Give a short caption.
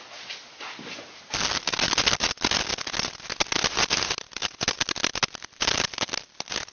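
Dense scraping, crackling and rattling of sheet steel as the cut-off rear section of an old Ford F100 truck bed is handled and worked into place.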